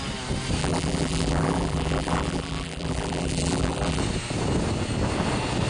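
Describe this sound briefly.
Ching Yee CY50 mini foldable cultivator running continuously under load, its small engine driving the rotary tilling blades deep into the soil. The level wavers as the load changes.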